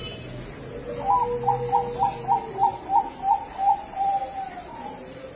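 Zebra dove (perkutut bangkok) cooing: a quick run of about nine clipped notes, roughly three a second, ending in a longer drawn-out note.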